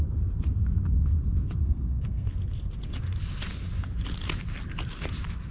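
Scattered small crackles, snaps and rustles of wood, bark and forest litter being handled and worked, over a low steady rumble.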